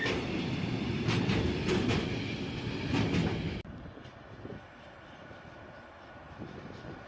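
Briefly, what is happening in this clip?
Freight train of tank wagons rolling past close by, its wheels rumbling and clacking over the rail joints.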